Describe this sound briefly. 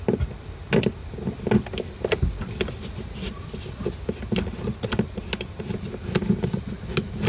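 Screwdriver undoing the four small mounting screws of a wall-mounted socket plate: a long run of small irregular clicks and scrapes of metal on metal and plastic, with a few sharper clicks standing out.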